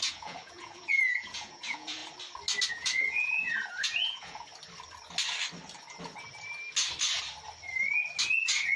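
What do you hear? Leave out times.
Female white-rumped shama calling.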